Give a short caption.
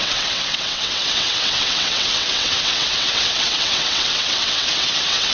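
Heavy creek waterfall pouring down a narrow rock canyon: a steady, loud rush of white water with lots of water coming down.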